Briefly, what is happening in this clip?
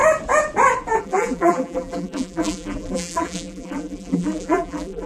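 Newborn golden retriever puppy crying.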